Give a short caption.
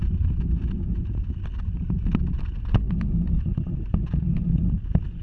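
Wind buffeting on a bicycle-mounted action camera's microphone while riding: a steady low rumble, broken by frequent sharp clicks and knocks from the bike on the road.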